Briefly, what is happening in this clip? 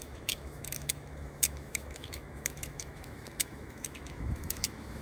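Butterfly knife (balisong) being flipped through rollovers.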